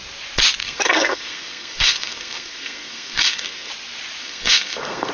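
SIG Pro SP2340 pistol firing .40 S&W: four single shots, evenly spaced about a second and a half apart, each a sharp crack.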